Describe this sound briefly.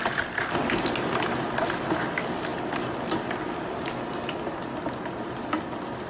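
Peeled shrimp frying in a pan of hot oil: a steady sizzle with many small crackles and pops.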